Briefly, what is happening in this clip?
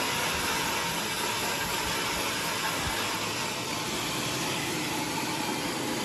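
Large sawmill band saw running steadily while cutting a teak beam, a dense even noise with no clear pitch.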